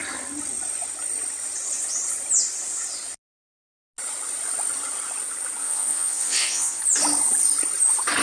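Water trickling into a concrete fish tank, under a steady high insect tone. The sound drops out completely for under a second about three and a half seconds in.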